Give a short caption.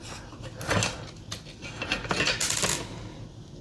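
Small plastic clicks and taps as the S3XY Knob's plastic housing is opened and its circuit board lifted out by hand.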